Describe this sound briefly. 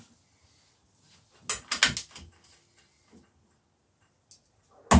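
Hand-tool work on a bicycle crankset: scattered knocks and clanks of metal tools.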